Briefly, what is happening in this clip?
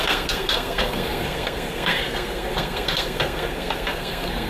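Scattered light clicks and taps as an Xbox 360 motherboard is set into the rework station's metal board holder and its clamps and supports are handled.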